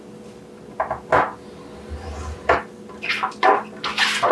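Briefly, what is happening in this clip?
Paper strips and a stylus handled on a plastic scoring board.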